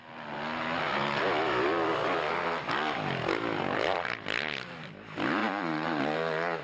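Motocross bike engines revving hard on a sand track, pitch rising and falling with throttle and gear changes; the sound eases briefly about five seconds in, then a second bike comes in loud.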